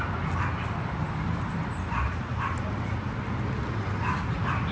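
A few faint, short dog barks heard over a steady low rumble.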